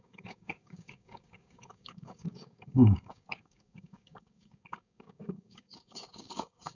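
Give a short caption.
Close-up mouth sounds of chewing stir-fried snake meat, with wet smacking and small crunches from the minced snake bones.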